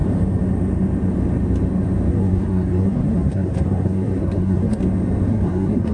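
Cessna Caravan C-208's single Pratt & Whitney PT6A turboprop engine and propeller droning steadily, heard from inside the cabin on the landing approach: a steady low hum with a thin high whine above it.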